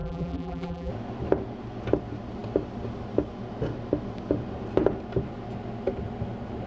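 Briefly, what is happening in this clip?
Steel nuts and washers clicking and clinking as they are handled and threaded onto anchor bolts through a plywood template.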